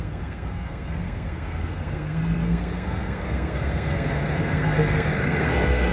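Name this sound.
car horn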